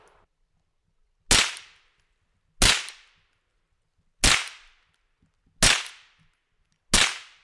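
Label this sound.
pistol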